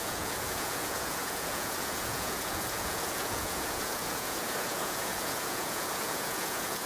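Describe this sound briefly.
Heavy thunderstorm rain pouring down in a steady, even downpour.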